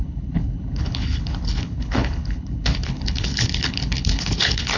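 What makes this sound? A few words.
foil wrapper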